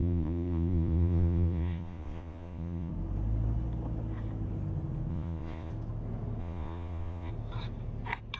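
Jeep engine running at crawling speed over rock, its low note swelling a little now and then, with a few sharp knocks and clatters near the end before the sound cuts off abruptly.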